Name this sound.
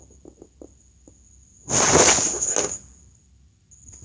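toy figure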